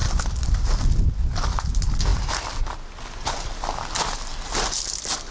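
Footsteps crunching on loose gravel in an irregular walking rhythm, with a low rumble under the first half.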